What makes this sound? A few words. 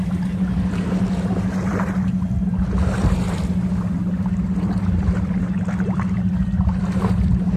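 boat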